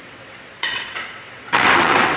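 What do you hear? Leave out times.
Kitchen utensils knocking and clattering against a steel pressure cooker pot while spice powders are tipped in.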